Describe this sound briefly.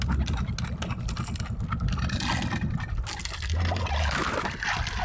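Low wind rumble on the microphone aboard a small drifting boat.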